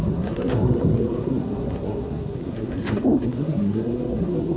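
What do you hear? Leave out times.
Low, steady rumble of air buffeting a weather-balloon camera payload high in the stratosphere, with a few knocks and creaks from the swaying payload.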